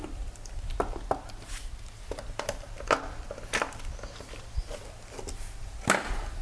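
Scattered clicks and knocks of a screwdriver and plastic miniature circuit breakers being handled on a wooden tabletop while the breaker terminals are worked, with a sharper knock about five and a half seconds in, over a steady low rumble.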